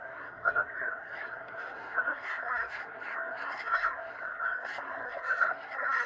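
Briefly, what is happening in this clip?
A large flock of snow geese calling in a dense, continuous chorus of honks.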